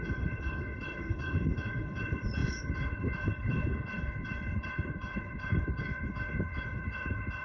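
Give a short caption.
A railroad crossing bell rings steadily at the grade crossing while an approaching freight train's locomotive air horn sounds a chord of several notes.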